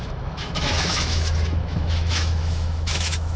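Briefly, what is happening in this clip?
Plastic bags, bubble wrap and paper packaging rustling and crinkling as a gloved hand digs through a dumpster, with scattered clicks and light knocks from objects being shifted. A steady low hum sits underneath for long stretches.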